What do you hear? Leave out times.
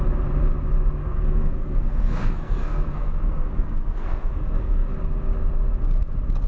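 Inside the cabin of a 2003 Ford Fiesta Supercharged under way: its supercharged 1.0-litre engine running, with road rumble, the engine note rising and falling with speed.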